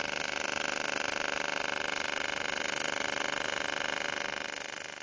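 AC TIG welding arc buzzing steadily as it runs a bead on aluminium, a held buzz of several stacked tones with a fast flutter, fading out near the end.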